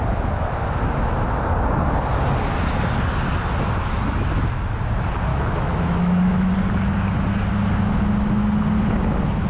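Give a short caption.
Steady road noise of a vehicle driving at freeway speed: tyre and wind rumble. A low hum comes in and fades out a few times.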